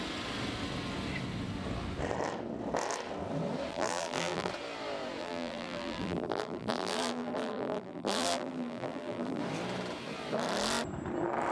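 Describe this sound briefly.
Cars accelerating past one after another, engines revving with their pitch rising and falling.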